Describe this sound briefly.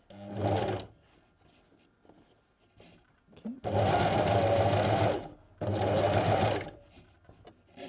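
Domestic electric sewing machine zigzag-stitching over a cord in stop-start runs: two short bursts.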